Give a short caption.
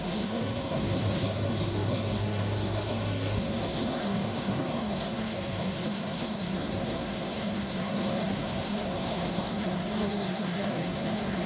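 Turbine helicopter running on the ground: a loud, steady high-pitched turbine whine over the rotor and engine noise.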